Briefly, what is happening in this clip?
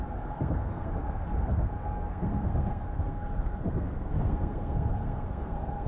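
Cabin noise of a car cruising on a highway: a steady low rumble of tyres on the road and the engine, swelling now and then, with a thin steady whine over it.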